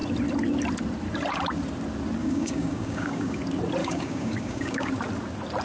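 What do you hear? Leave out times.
Underwater ambience picked up by the camera underwater: a steady low rush of water with bubbling and scattered sharp clicks.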